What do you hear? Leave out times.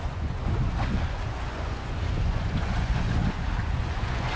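Strong wind buffeting the microphone, a heavy rumble, over the wash of choppy waves splashing against rocks.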